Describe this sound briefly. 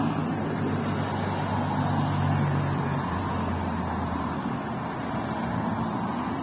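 Cycling team support cars, bicycles on their roof racks, driving past one after another: engine hum and tyre noise on asphalt swelling and fading as each car goes by.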